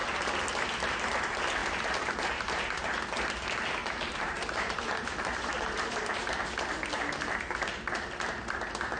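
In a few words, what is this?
applause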